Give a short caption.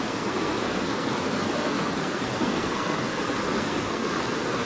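Small rocky creek running over a riffle, a steady, even rush of water.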